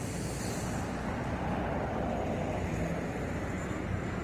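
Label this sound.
traffic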